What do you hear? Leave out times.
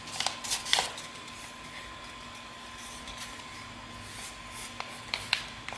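A sheet of A4 paper being folded and creased by hand.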